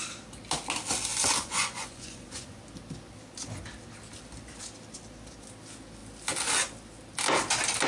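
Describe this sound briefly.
A santoku knife cutting through a green onion and striking a wooden cutting board. The cuts come as single sharp knocks and short clusters with quiet gaps between them.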